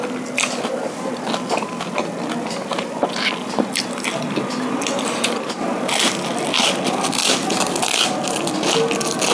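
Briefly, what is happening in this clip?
A person biting and chewing crunchy food close to the microphone, with crisp crunches at irregular intervals.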